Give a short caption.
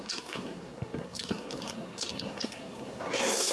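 Close-up eating sounds of enoki mushrooms in chili sauce: chewing.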